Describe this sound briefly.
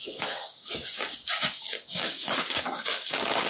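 Plastic bubble wrap crinkling and rustling in irregular bursts as it is pulled off and handled around a cardboard box.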